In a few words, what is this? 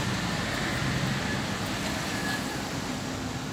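traffic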